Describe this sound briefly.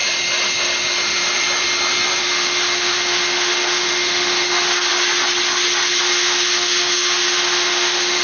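Metro Vac Master Blaster 8 HP force dryer running steadily: a high motor whine over a strong rush of air, blowing out a Siberian husky's shedding undercoat.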